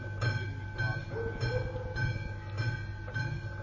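Railway level-crossing warning bell ringing in a steady rhythm, just under two strokes a second. It is the crossing's alarm for an approaching train.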